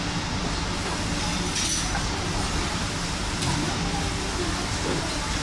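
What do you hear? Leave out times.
Steady low mechanical hum with an even hiss, broken by a few faint clicks.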